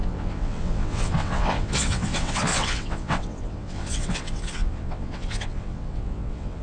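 Footsteps and rustling in dry grass, with a few sharp crunches about one and a half to three seconds in as the rifle is picked up from the ground.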